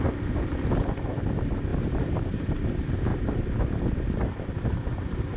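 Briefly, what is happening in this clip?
Barton Volcano 50cc moped riding on a loose gravel road. Its small engine hums steadily under wind noise on the microphone, with the tyres crackling over the gravel.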